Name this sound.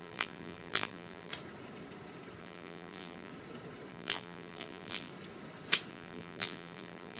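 knocking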